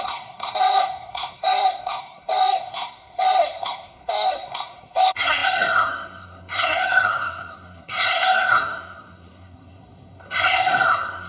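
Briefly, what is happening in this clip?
Zoo birds calling in three spells: first scattered sharp clicks and short calls.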